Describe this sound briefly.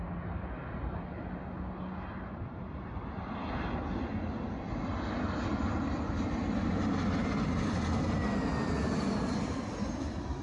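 Two Airbus A320-family jet airliners passing low overhead on final approach, one after the other.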